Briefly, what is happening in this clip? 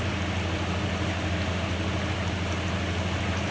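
Pots steaming on a stovetop: a steady hiss over a low hum.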